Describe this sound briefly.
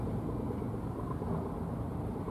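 Steady low rumbling outdoor background noise with no distinct events, only a few faint ticks.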